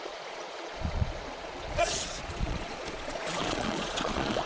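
Shallow stream rippling over a stony bed in a steady hiss. From about a second in there are low rumbling bumps, a short sharp knock about two seconds in, and scattered faint clicks.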